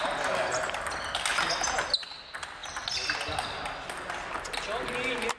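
Table tennis balls clicking off bats and tables, several rallies going at once, over a background murmur of voices.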